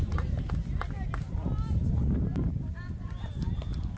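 Indistinct voices of people on a football sideline, in short snatches of talk and calls, over a steady low rumble of wind on the microphone, with a few sharp clicks.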